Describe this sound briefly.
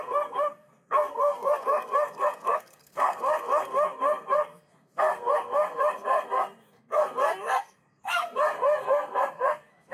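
A dog barking nonstop at a leopard in rapid volleys.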